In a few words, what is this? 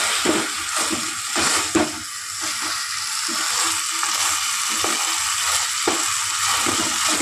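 frying food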